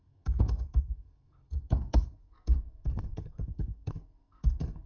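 Typing on a computer keyboard: clusters of quick keystroke clicks with short pauses between them, starting about half a second in.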